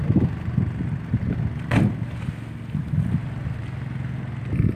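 A small engine running at idle with a low, steady hum. Irregular low wind thumps on the microphone sit over it, with one sharp knock about two seconds in.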